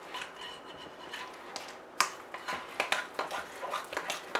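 A spoon stirring thick beer bread batter in a glass mixing bowl: irregular clinks and scrapes against the glass, with a sharp clink about two seconds in and quicker strokes after.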